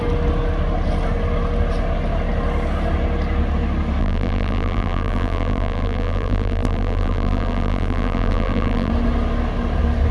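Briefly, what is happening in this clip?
BR Class 14 diesel-hydraulic locomotive's engine idling steadily.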